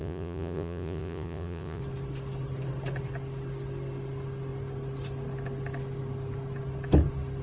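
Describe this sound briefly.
Metal clicks and knocks as a large ductile cast iron pipe is handled and seated in a lathe chuck.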